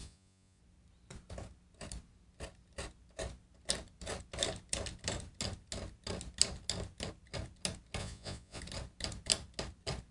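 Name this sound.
scraper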